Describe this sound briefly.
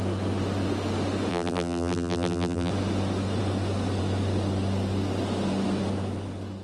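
Small aircraft's engine heard from inside the cabin: a steady low drone with a broad hiss.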